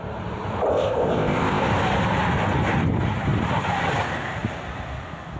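Passenger multiple-unit train passing through a station at speed without stopping: the rush of wheels and engines builds about half a second in, stays loud for about three seconds, then fades away as it leaves.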